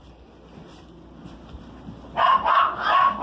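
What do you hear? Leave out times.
Great Pyrenees puppy barking in two runs of short, quick barks.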